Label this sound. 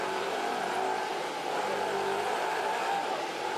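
voice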